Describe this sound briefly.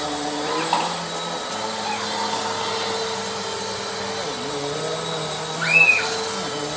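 Bissell PowerForce Compact upright vacuum running steadily while being pushed back and forth over a shag rug, its motor hum stepping slightly up and down in pitch.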